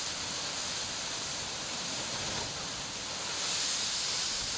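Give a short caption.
Heavy surf crashing into a narrow rocky inlet.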